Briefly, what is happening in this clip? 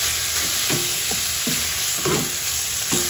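Ground pork with tomato and onion sizzling in oil in a wok, browning. Wooden spatulas stir it, scraping and tapping against the pan at irregular moments.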